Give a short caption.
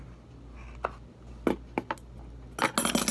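Small metal scissors clicking and scraping in the plastic nozzle of a glue bottle as the dried, clogged glue is poked out. Scattered sharp clicks.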